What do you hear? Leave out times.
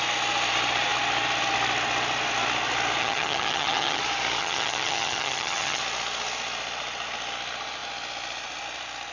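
MTZ-50 tractor's four-cylinder diesel engine running steadily while pulling a mounted plough.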